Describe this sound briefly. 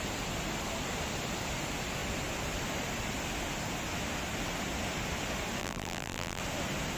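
Whitewater rapids of the Kaveri River rushing over rocks: a loud, steady rush of water.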